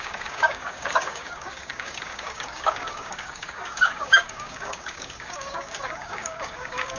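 Many caged hens clucking together, with short sharp calls standing out here and there, the loudest about four seconds in.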